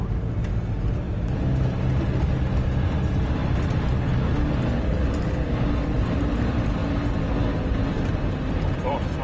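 Inside the cab of a 2002 Iveco Daily van on the move: its diesel engine running steadily under a dense rumble of tyres on a rough lane.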